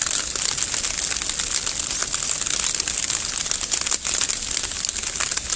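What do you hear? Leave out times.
Steady rain falling, a dense, even stream of fine drop ticks hitting nearby surfaces.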